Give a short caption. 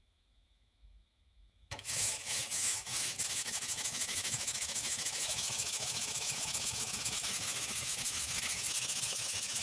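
Steel wire brush scrubbing rust off the steel blade of an old handsaw.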